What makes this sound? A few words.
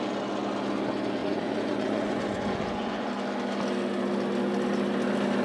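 thickness planer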